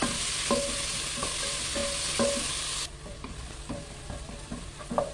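Chopped onions frying in hot coconut oil, sizzling, while a wooden spatula stirs them and scrapes the pan about twice a second. The sizzle drops abruptly to a much quieter level about three seconds in.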